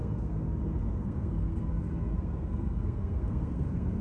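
Boeing 737-800's CFM56-7B turbofan engines running steadily, heard from inside the cabin as an even low rumble with a faint whine on top while the plane taxis.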